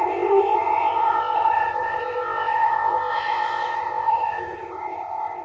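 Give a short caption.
Federal Signal 508 outdoor tornado warning siren sounding a wail.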